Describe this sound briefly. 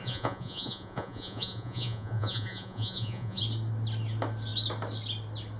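House sparrows chirping, a constant stream of short rapid chirps that is busiest in the first two-thirds, over a low steady hum.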